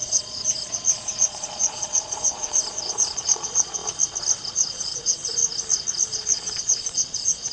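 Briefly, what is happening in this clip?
Crickets chirping in a steady, rapid, high-pitched pulse that never lets up.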